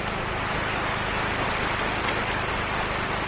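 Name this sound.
insect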